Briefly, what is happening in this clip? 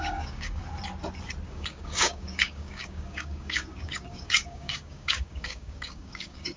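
A person chewing food up close with the mouth working wetly.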